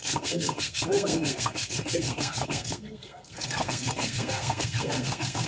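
Stone grinding on stone: a cylindrical grinding stone rolled and rubbed back and forth over a flat stone slab (sil-batta) in quick, even strokes. The strokes stop briefly about halfway through, then start again.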